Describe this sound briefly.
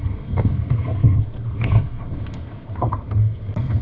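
Wind buffeting the microphone in a steady low rumble, with choppy water slapping against a plastic fishing kayak's hull and scattered short knocks and taps from handling the net and rod.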